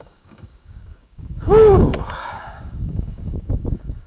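A man lets out one loud, breathy wordless exclamation, an "ohh" whose pitch rises and then falls, about one and a half seconds in. A short sharp click follows just after it, with low rumbling noise through the rest.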